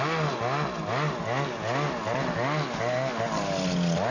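2014 Ski-Doo MXZ XRS 800 E-TEC two-stroke snowmobile engine revved in quick repeated throttle blips, about two or three a second, then one longer rev near the end.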